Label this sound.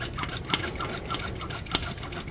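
fuel pump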